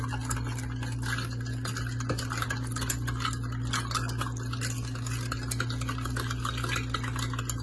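Metal spoon stirring milk with sugar in a glass mug, ticking against the glass in quick, irregular clinks, over a steady low hum.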